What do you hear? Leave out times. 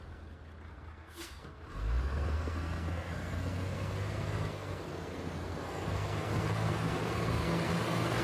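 Truck-mounted tree spade's diesel truck engine running and revving up in several steps as the hydraulics raise and fold the spade, with a hiss over the engine and a few short clicks.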